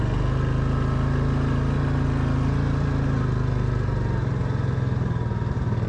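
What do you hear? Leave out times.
Quad bike engine running steadily while the bike drives along a gravel track.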